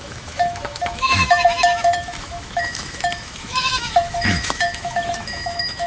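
Goats bleating twice, each a quavering cry, over small bells ringing irregularly.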